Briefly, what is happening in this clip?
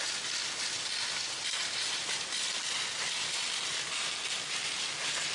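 White-tailed deer walking through dry fallen leaves.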